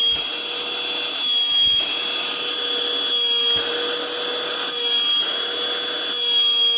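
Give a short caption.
NOVETE cordless handheld wet-and-dry vacuum's motor running with a steady high whine as it sucks up small debris from a carpet.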